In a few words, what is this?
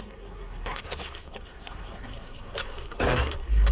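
car subwoofer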